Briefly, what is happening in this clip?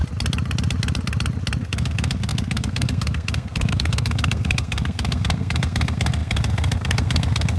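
A 2003 American Ironhorse Texas Chopper's carbureted 107 cubic inch (1,762 cc) S&S V-twin is idling through its Martin Brothers exhaust.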